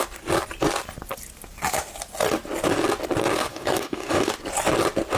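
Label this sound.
ice eating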